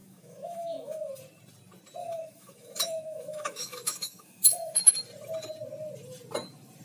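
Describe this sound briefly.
A dove cooing over and over in short, wavering phrases.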